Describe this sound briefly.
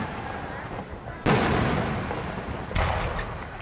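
Aerial firework shells bursting overhead.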